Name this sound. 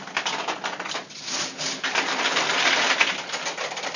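slot machine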